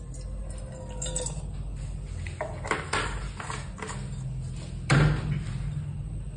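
Water poured from a bottle into a metal saucepan for about a second and a half, with a faint ringing tone, followed by a few light clicks and one sharp knock about four and a half seconds in.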